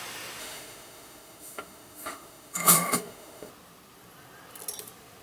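Wires and metal tools on a helping-hands soldering stand being handled. There is a short rustle, two light clicks, then a louder metallic clatter about two and a half seconds in and a small rattle near the end.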